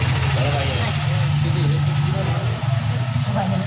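A steady low mechanical hum under faint voices.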